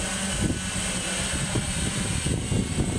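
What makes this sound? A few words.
drone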